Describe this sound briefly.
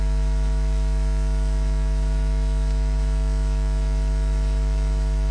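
Steady low electrical mains hum with a faint buzz above it, unchanging, with no other sound.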